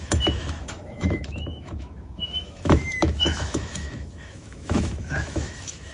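Pliers gripping and twisting a tie-down wire tight against a root of a potted juniper, making quiet irregular clicks and scrapes every second or so. Short high squeaks come now and then among them.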